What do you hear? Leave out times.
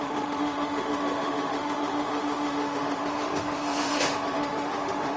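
Hotpoint WT960 front-loading washing machine running mid-cycle: a steady mechanical hum with a constant pitch.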